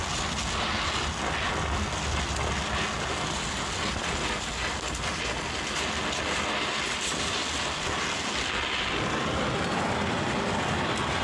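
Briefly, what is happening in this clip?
Oxy-acetylene welding torch with a number 4 tip running with a steady hiss, with scattered small crackles and pops.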